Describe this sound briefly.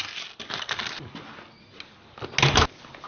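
Handling noise from getting ready to go: fabric rustling.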